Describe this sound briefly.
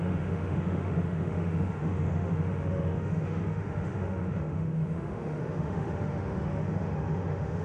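Komatsu hydraulic excavator's diesel engine running steadily under load as the machine digs, with a few knocks from the working arm and bucket.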